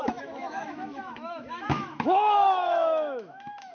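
Spectator chatter, then a sharp smack of a volleyball being hit about one and a half seconds in, followed at once by a long, loud shout from one voice that falls in pitch.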